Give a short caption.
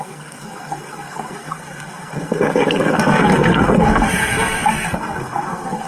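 Scuba diver breathing through a regulator underwater.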